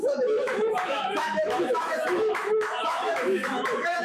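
Prayer voices raised aloud together, several at once, with hand clapping throughout.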